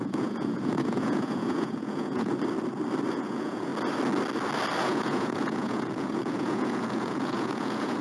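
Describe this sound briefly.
Strong wind blowing across an outdoor nest-camera microphone: a steady, loud rushing noise that swells and eases a little.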